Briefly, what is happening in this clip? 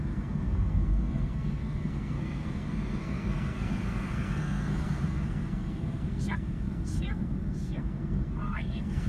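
Steady low rumble of a car's engine and tyres heard from inside the cabin while driving, with a few brief snatches of voices.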